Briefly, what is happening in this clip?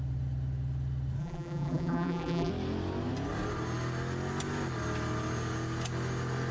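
Drag-raced Lincoln Town Car engine heard from inside the cabin: idling with a few sharp clicks.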